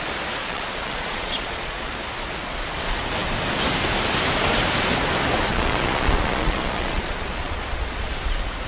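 Steady rushing wash of shallow seawater, growing louder from about two and a half seconds in.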